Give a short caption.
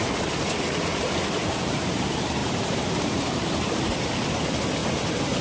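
Steady, even rush of a stream's flowing water near the top of a waterfall.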